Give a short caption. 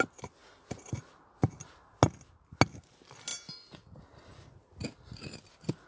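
Irregular sharp knocks and clinks of stones and rubble being dug out and moved beside a rock.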